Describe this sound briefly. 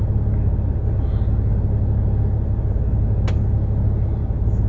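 Steady low rumble of a car idling, heard from inside the cabin.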